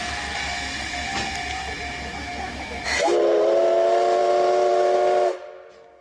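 C11 steam locomotive standing with steam hissing steadily, then its steam whistle blows one loud blast of about two seconds that slides up at the start and cuts off sharply.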